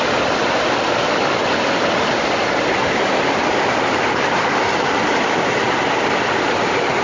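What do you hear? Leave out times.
Creek water rushing steadily over a series of low stepped rock ledges, a small multi-chute waterfall.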